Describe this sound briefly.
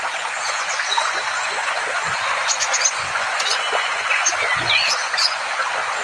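Small aviary birds chirping and whistling at scattered moments over a steady hiss.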